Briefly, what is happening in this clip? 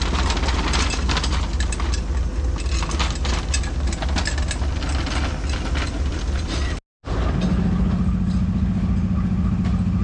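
Diesel-electric locomotive idling steadily, its engine holding an even low hum with a constant pitch.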